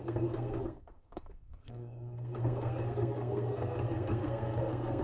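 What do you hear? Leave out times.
Domestic sewing machine stitching a straight stretch stitch through a folded lycra hem.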